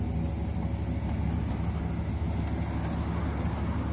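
Tractor engine running at a steady speed, powering a mobile brick-making machine that is laying moulded mud bricks.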